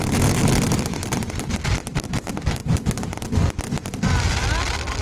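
A pyrotechnic castillo's fireworks going off: a dense, rapid crackle of small bangs over a low rumble, thinning out about four seconds in.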